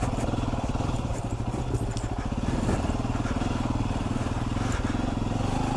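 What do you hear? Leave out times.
Yamaha WR250R's 250 cc single-cylinder four-stroke engine running at low revs in low gear, the revs rising and falling with the throttle several times.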